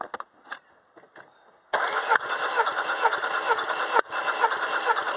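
Citroen C4 1.6 16V petrol engine cranked over on its starter motor, beginning about two seconds in with a brief break near four seconds, for a compression test of the first cylinder, which reads 14 kg/cm². Light clicks of handling the gauge come before it.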